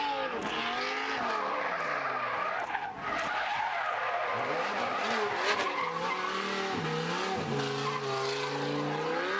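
Dodge Viper drift car's V10 engine revving up and down again and again while its rear tyres squeal and skid through a sustained drift. About seven and a half seconds in, the revs hold steady for a moment before climbing and falling once more.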